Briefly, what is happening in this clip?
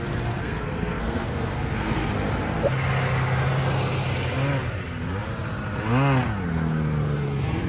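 Vintage Ski-Doo snowmobiles' two-stroke engines running and revving as the sleds pull away, the engine pitch shifting up and down.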